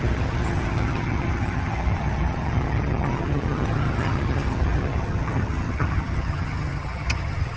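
Street traffic noise: a steady low rumble of cars, with a few faint ticks.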